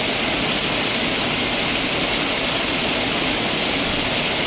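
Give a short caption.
Water from a garden fountain splashing and falling in a steady, unbroken rush.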